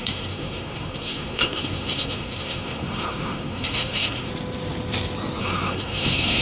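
Light clicks and taps of small parts being handled as carbon brushes are fitted into the motor brush holders in the plastic housing of a Makita UC3541A electric chainsaw. The sharpest click comes about a second in, with a short rustle near the end.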